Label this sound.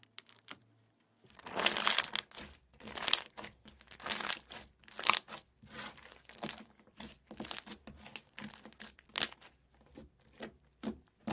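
slime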